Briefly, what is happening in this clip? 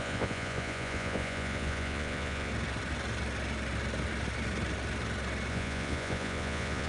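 Motorcycle running at steady cruising speed with wind and road noise, riding a gravel road.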